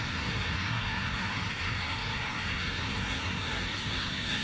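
Racing kart engines running at speed on the dirt oval, a steady, dense, high buzz that cuts off abruptly near the end.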